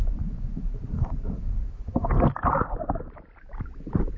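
Lake water sloshing and knocking against an action camera held at and just under the surface, a low rumble with scattered knocks and a louder burst of splashing about two and a half seconds in.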